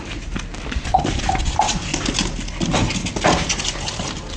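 A dog whining: three short whines in quick succession about a second in, among knocks and rustling.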